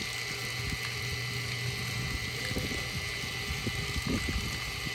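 A steady mechanical hum with a constant thin high tone, over scattered irregular low knocks.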